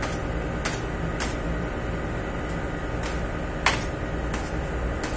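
A metal bench scraper chops a log of bread dough into portions. Each cut ends in a sharp click of the blade on the steel worktable, about seven cuts at an uneven pace, the loudest a little before four seconds in. A steady low hum runs underneath.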